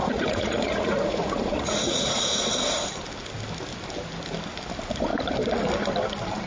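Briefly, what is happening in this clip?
Scuba diver breathing through a regulator underwater, heard through the camera housing.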